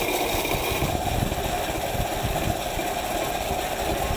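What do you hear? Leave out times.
Plywood mill machinery running loudly and steadily, a dense mechanical din with a few steady tones.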